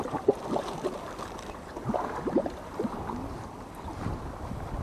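Small waves lapping and gurgling among the rocks at the water's edge, with many short gurgles and a few sharp clicks, over a steady low rush of water and wind on the microphone.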